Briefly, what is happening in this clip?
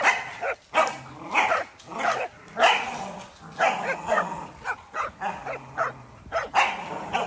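Two corgis barking and yipping in quick, repeated bursts while they play tug-of-war over a toy.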